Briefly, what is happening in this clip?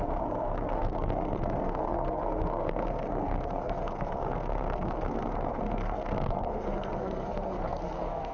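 Bicycle rolling on asphalt.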